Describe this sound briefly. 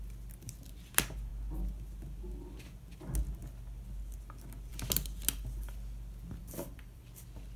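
Irregular light clicks and taps of hands handling stickers and paper on a planner page.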